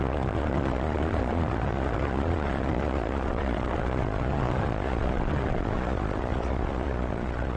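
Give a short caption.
An aircraft flying past low overhead.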